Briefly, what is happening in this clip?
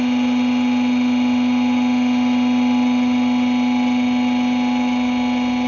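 Electric wool press running with a steady hum as its head lifts the finished wool bale up out of the box on a hook.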